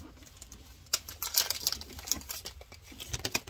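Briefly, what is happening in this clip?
Foil Pokémon booster-pack wrapper crinkling and tearing as it is opened, in irregular crackly bursts.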